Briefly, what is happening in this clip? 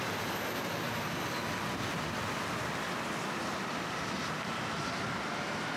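Steady road traffic noise from a busy multi-lane road: a continuous rush of passing cars and other vehicles.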